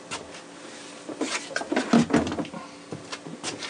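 Scattered light knocks, clicks and rustles of things being handled on a workbench, busiest about halfway through, over a faint steady hum.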